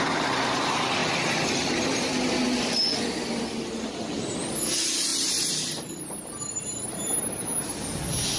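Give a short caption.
Heavy military trucks and armoured vehicles of a convoy driving past close by, their diesel engines running loud.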